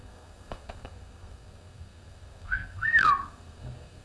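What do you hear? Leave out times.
Indian ringneck parakeet giving two short whistles.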